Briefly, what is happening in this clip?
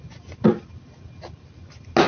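Tarot cards and deck handled on a cloth-covered tabletop: three short knocks.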